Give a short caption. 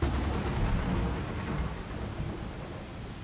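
Thunderstorm: steady rain builds up.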